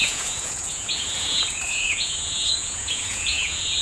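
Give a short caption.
Forest insects droning steadily at a high pitch.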